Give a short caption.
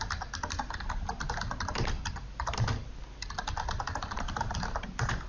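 Typing on a computer keyboard.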